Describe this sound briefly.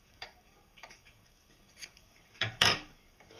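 Light, scattered clicks and scrapes of steel scissors and fingertips against a sewing machine's plastic bed and needle plate as the bobbin thread is drawn up.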